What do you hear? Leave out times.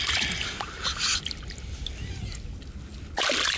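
Shallow water sloshing and splashing as a landed bar-tailed flathead is lowered into the shallows and handled, over a steady low wind rumble on the microphone.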